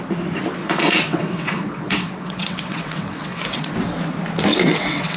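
Small plastic bags and accessories being handled on a plastic tabletop: crinkling packaging and light clicks of small parts set down, with a sharper rustle about a second in and another near the end.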